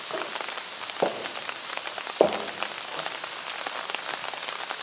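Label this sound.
polar bear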